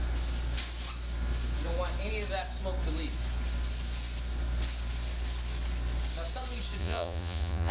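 Aluminium foil being crinkled and pressed around a pan, over the steady low hum of a commercial kitchen's ventilation.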